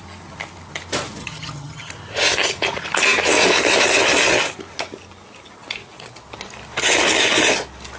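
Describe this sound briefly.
Crab shell cracking and crackling as it is pulled apart by hand and sucked at the mouth.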